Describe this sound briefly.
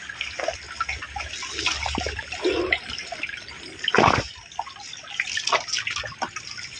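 Shallow rocky stream trickling and dripping over stones, with irregular sharp splashes and knocks.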